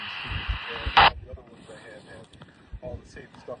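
Hiss of a repeater's carrier from a Baofeng UV-5G Mini GMRS handheld's speaker, ending about a second in with a short, loud squelch-tail burst as the repeater drops: the sign that the transmission reached the repeater.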